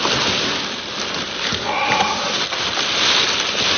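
Clear plastic wrapping crinkling and rustling as a wrapped wheel is handled and lifted out of a cardboard box.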